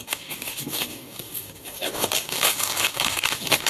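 Packaging crinkling as it is unwrapped by hand close to the microphone: a few faint ticks at first, then a dense run of crinkles from a bit past halfway, loudest near the end.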